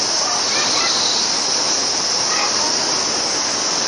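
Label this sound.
river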